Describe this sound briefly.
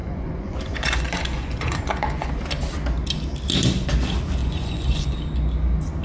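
Handling noises from a small die-cast toy car: a cluster of small clicks and taps.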